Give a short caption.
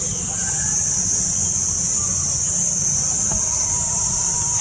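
Steady high-pitched drone of insects, with a steady low rumble beneath and a few faint short calls.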